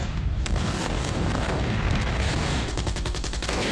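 Automatic gunfire from a film action scene: a dense, continuous stream of shots, with a fast, evenly spaced burst about three seconds in.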